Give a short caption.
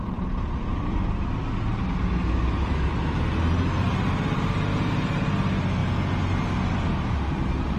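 City road traffic, cars and trucks, heard from a moving e-bike as a steady mix of engine and tyre noise.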